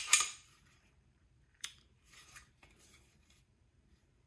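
Ruger-57 pistol handled by hand: a quick double metallic scrape of the steel slide running on the frame at the start, then a single sharp click nearly two seconds in, with faint handling rustle after.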